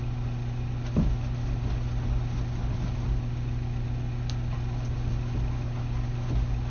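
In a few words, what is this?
hum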